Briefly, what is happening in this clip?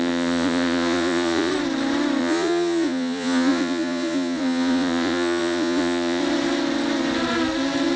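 ZMR quadcopter's motors and 5-inch bullnose propellers whining steadily in flight, heard close up from the onboard camera. The pitch dips and climbs back several times as the throttle changes.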